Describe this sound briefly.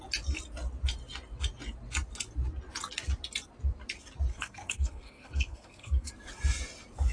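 Close-miked eating sounds: many small irregular clicks and taps of chopsticks against disposable plastic food containers, with chewing and a few short slurps of noodles.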